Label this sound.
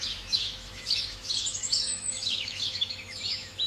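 bird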